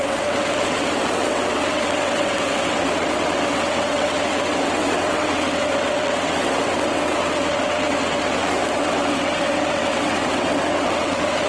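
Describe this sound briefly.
Oscillating-fan tree sprayer rig running while spraying: a loud, steady mix of engine and fan noise with the hiss of air-blown spray. A steady hum wavers slightly in pitch throughout.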